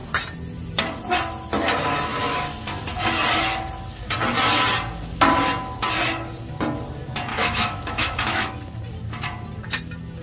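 Steel spatulas scraping and clinking on the flat steel top of a Char-Griller Flat Iron griddle as diced bacon and sausage are pushed across it, with the meat sizzling. There are longer scrapes in the first half, then shorter taps and scrapes toward the end.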